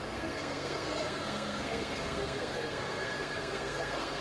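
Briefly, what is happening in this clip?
A fire hose spraying water onto a burning car over the steady drone of a running fire engine, with men's voices talking at times.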